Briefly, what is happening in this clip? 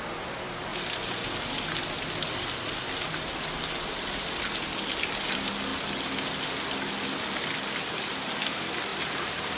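Heavy rain falling on paving and a waterlogged yard.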